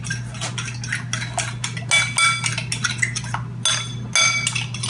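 Fork beating eggs in a china bowl: a run of quick light taps, then several louder, ringing clinks of the fork against the porcelain about two seconds in and again near the end.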